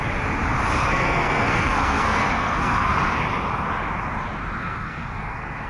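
A car passing on a nearby road: tyre and road noise swells over a couple of seconds, then fades away.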